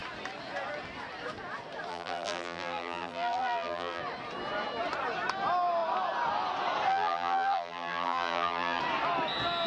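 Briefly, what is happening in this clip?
A crowd of many high-pitched voices shouting and cheering over one another, loud and continuous, as a football play is run.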